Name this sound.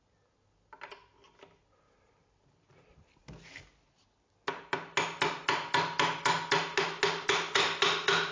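hammer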